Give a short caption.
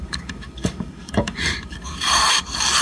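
Razor-blade scraper scraping adhesive residue off a glass 3D-printer bed: a few small ticks.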